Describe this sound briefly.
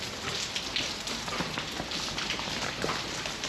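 Rain falling, with many separate sharp drips and splashes.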